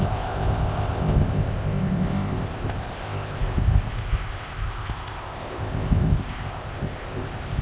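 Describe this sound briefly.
Road traffic on a city street.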